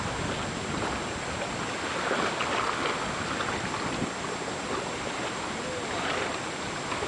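Choppy water lapping and splashing in small waves, with some wind noise, swelling a little about two seconds in.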